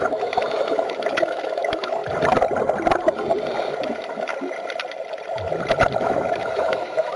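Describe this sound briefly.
Scuba diver breathing through a regulator underwater.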